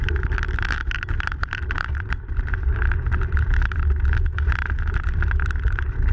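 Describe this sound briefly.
Steady riding noise of a bicycle on packed snow heard through a bike-mounted camera: a heavy low rumble of wind and tyre noise, with frequent small clicks and rattles.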